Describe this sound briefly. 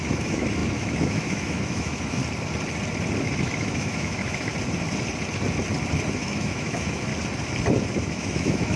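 Wind buffeting the microphone in irregular gusts, over a steady drone from the boat.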